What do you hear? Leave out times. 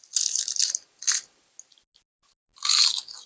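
Close-up crunching of food being bitten and chewed, a crisp seaweed-sheet wrap, in three short crackly bursts.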